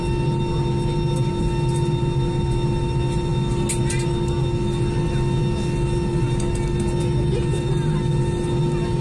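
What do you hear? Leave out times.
Jet airliner's turbofan engines running steadily as heard inside the cabin while the plane rolls on the ground: an even, loud drone with a constant low hum and steady higher tones, with a couple of brief clicks.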